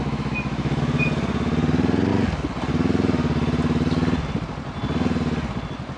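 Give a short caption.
Motorcycle engine heard from the rider's seat while riding through an intersection.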